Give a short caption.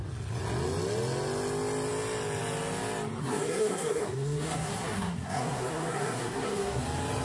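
Several demolition derby cars' engines revving hard and dropping off, many at once and overlapping, as the cars accelerate and ram one another.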